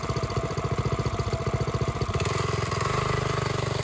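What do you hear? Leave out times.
Mini bike's small engine running while riding.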